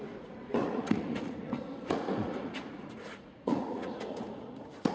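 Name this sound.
tennis ball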